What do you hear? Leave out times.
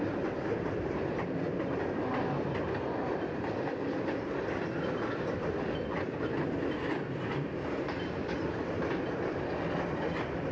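Freight train of tank cars rolling past close by: a loud, steady rumble of steel wheels on rail, with faint scattered clicks.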